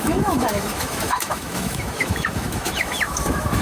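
A flock of chickens clucking and chirping, with a sharp click about a second in.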